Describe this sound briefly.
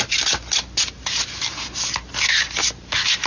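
A deck of oracle cards being shuffled by hand, overhand style.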